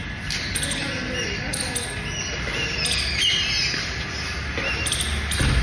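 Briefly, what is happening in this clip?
Small birds chirping and calling over a low rumble.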